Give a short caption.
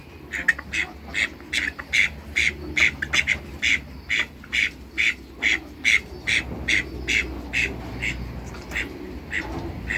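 Ducks calling.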